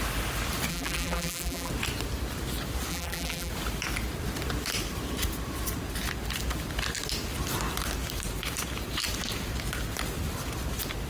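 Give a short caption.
Small plastic glitter-glue tubes being handled, uncapped and squeezed: an irregular string of sharp little plastic clicks and clacks with light rustling.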